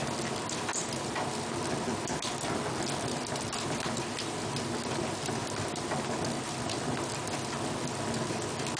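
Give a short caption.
Wood fire burning in a fireplace: irregular crackling and small pops over a soft hiss.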